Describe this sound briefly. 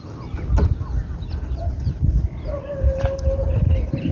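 Fishing net being gathered and handled in a small boat: low knocks and thuds against the hull.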